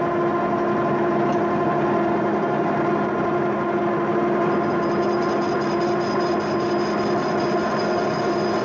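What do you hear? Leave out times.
Milling machine spindle turning a boring bar that cuts the worn exhaust-slip-joint bore of a John Deere 8000-series exhaust manifold, running steadily.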